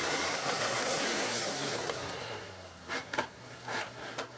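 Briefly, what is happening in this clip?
Performance car engine revved hard several times.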